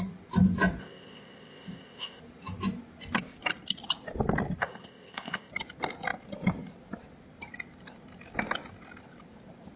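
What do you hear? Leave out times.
Hand ratchet clicking in short irregular runs as nuts are run down on the rear axle's U-bolts, with metal clinks of the tool against the parts, over a faint steady low hum.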